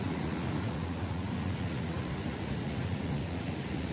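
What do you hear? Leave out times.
Steady low rumble of distant city road traffic, an even wash of noise with no distinct events.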